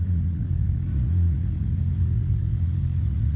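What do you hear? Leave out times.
Nissan Silvia S15's turbocharged SR20DET four-cylinder engine idling with a steady low hum.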